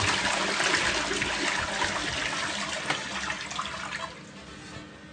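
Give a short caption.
Toilet flushing.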